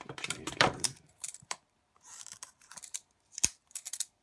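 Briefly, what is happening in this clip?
Plastic shrink-wrap being torn and peeled off a Blu-ray case.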